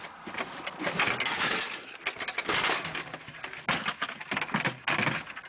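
Rummaging through a wooden tool compartment: fabric tool bags being shifted and gear inside them knocking and scraping, in a run of irregular rustles and clatters.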